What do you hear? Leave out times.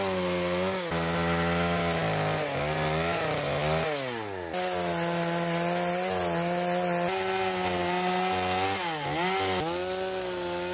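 Gas chainsaw running at high revs while cutting into wood. Its pitch sags each time the chain bites and climbs again as it frees, with a few deeper dips and swoops.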